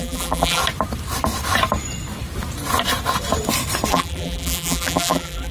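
A knife slicing a tomato on a wooden cutting board: soft cuts through the flesh with irregular taps as the blade meets the wood.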